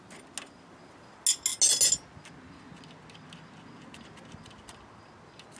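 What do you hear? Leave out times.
Scattered metallic clicks and taps of hand tools and metal fittings as fuel lines are worked loose on an engine.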